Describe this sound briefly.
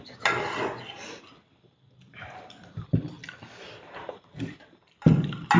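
Spoons clinking and scraping against bowls and plates during a meal, in irregular bursts with a few sharp knocks.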